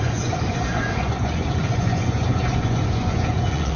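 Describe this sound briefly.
A steady low machine hum with one faint constant tone, running evenly without change.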